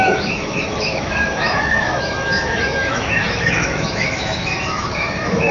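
Birds calling together in a morning chorus: a run of short, repeated high chirps over a few long, held whistled notes, with lower calls joining near the end.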